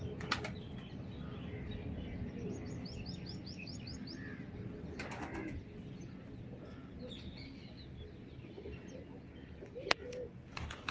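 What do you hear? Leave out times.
Domestic flying pigeons' wings flapping and clapping in several short bursts as birds take off and flutter up from the perch, with a few faint chirps between them.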